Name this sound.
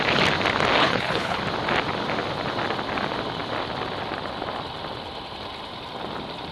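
wind noise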